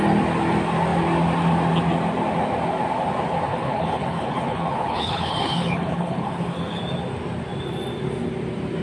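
A hungry kitten gives one short, high-pitched meow about five and a half seconds in, over a steady low rumble; a few fainter high calls follow.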